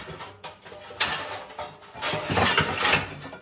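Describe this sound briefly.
Pots, pans and a bulky appliance clattering and scraping in a lower kitchen cabinet as they are shifted around, ending with a couple of sharp knocks.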